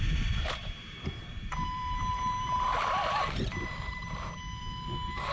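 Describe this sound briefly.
Small 380 brushed electric motor of an RC buggy whining under throttle.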